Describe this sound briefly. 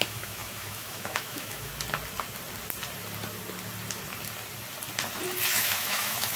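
Food frying in hot oil in a pan, with scattered light clicks of stirring.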